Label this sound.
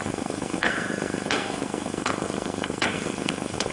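clicks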